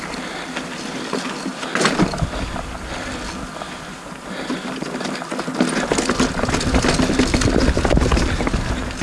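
Mountain bike being ridden on a dirt trail, picked up by a GoPro: tyre and wind rumble with rattles, clicks and a sharp knock about one and a half seconds in and another near the end. The rumble grows heavier over the last few seconds.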